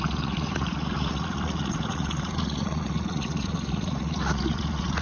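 A steady low hum with water trickling and lapping around a small boat.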